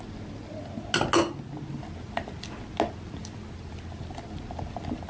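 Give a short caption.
Glass dishware clinking.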